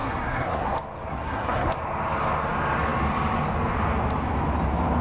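A few sharp snips of small pruning scissors cutting Chinese elm bonsai shoots, about one, two and four seconds in, over a steady rushing background noise.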